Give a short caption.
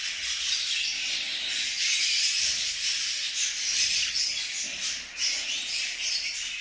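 Budgerigar chatter: a continuous, busy high warbling of chirps and twitters with no breaks.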